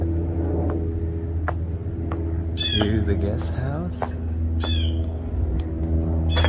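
A bird calling with short falling chirps about every two seconds, over a steady high insect drone and a steady low hum.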